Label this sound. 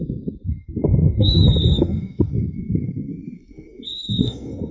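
whistle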